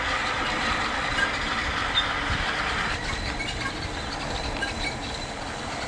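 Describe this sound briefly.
Mountain bike rolling along an asphalt path.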